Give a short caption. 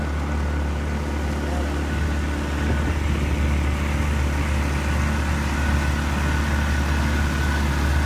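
Motorboat engine running steadily under way, a low, even hum with the rush of water and wind over it.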